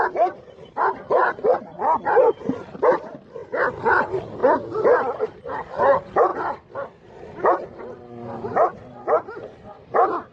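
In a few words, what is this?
dog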